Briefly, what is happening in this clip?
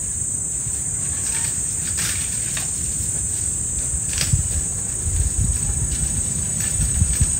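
Steady high-pitched insect chorus.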